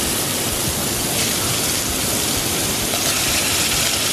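Chicken pieces frying in hot coconut oil and butter in a cast-iron pot, a steady sizzle.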